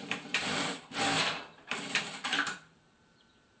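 Siruba DL7200 industrial needle-feed lockstitch sewing machine stitching through fabric in a few short loud runs, then stopping nearly three seconds in.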